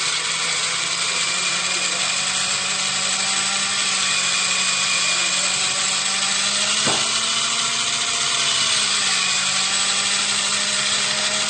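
Electric RC car's motor and gearing whining steadily at speed, heard from a camera mounted on the car. A sharp knock about seven seconds in. Near the end the whine drops in pitch and dies away as the car slows.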